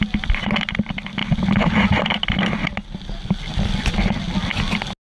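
Heavy rain drumming on an umbrella canopy just overhead, with irregular close drop impacts over a steady wash of rainfall. It cuts off suddenly about five seconds in.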